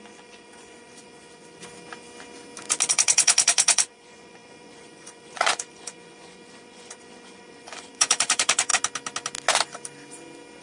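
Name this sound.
gearbox parts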